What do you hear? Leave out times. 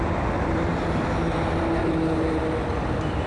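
Honda Hornet motorcycle on the move along a highway: a steady, loud mix of engine rumble, wind and road noise, with surrounding traffic.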